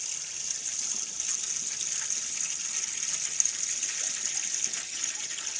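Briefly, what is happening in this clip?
Kitchen tap running steadily, a stream of water splashing into a stainless steel sink.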